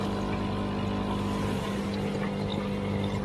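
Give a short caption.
Aquarium pump humming steadily, with water moving in the tank. A few faint ticks sound now and then.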